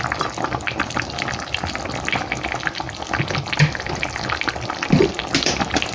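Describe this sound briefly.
Chicken curry simmering in a frying pan, its liquid bubbling and popping in fine, continual ticks. A few louder knocks and rustles come as sliced onion is tipped in and the pan is handled.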